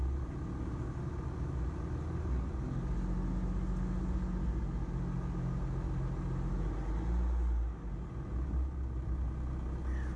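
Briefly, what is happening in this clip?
Volkswagen Amarok pickup driving slowly over an off-road course, its engine and drivetrain giving a deep, steady rumble.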